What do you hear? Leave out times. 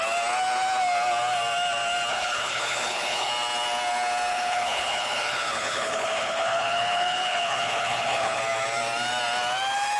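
Electric polisher with a foam pad running continuously while buffing a plastic camper bubble window.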